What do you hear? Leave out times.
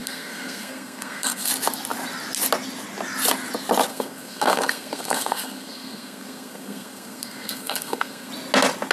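Kitchen knife scraping and knocking against a plastic tub while prising out slices of frozen kulfi: scattered sharp scrapes and clicks in two bunches, over a faint steady hum.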